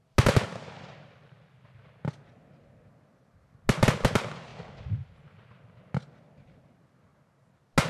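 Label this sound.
fireworks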